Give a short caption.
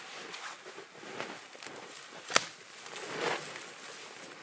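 Footsteps in deep snow and the swish of snow-laden spruce branches being pushed aside, shedding their snow.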